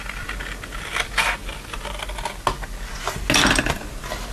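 White cardstock being handled and trimmed: scattered faint rustles and small clicks, with a louder rustle of the paper about three and a half seconds in.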